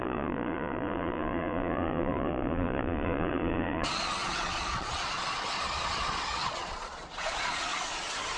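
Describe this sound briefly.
Arrma Infraction RC car's brushless motor whining and its off-road buggy tyres squealing and skidding on concrete as it accelerates and drifts, the sound swelling and fading with each run.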